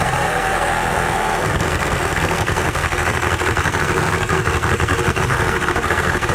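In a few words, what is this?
jigsaw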